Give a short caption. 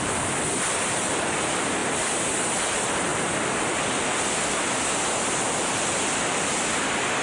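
Steady rush of freefall wind buffeting a helmet-mounted camera's microphone, an even roar with no breaks.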